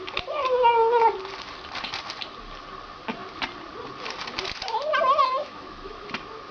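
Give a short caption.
Domestic cat giving four long, wavering, whiny meows while it eats, with short clicking chewing and lapping noises between the calls.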